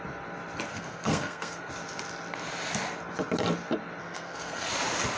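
Flaps of a cardboard shipping box being pulled open by hand: a sharp crack about a second in, a few knocks and scrapes a little past halfway, then a soft rustle near the end.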